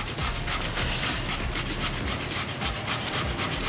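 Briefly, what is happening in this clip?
Par-boiled potato being grated on a stainless steel box grater, in quick repeated rasping strokes.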